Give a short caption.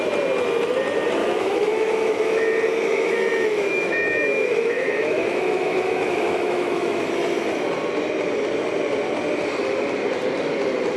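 Scale RC construction machines working, a wheel loader loading an articulated dump truck. Their motor sounds rise and fall in pitch several times over a steady mechanical hum.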